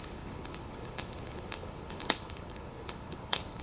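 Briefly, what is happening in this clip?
Cheap charcoal burning in a small metal camp stove, crackling and spitting sparks with irregular sharp pops.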